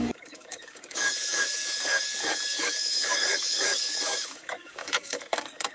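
A screwdriver driving a screw into the chipboard cabinet rail: a steady squealing whine with faint ticking about four times a second, lasting about three seconds. Then a few sharp clicks of hardware being handled in a plastic organiser box.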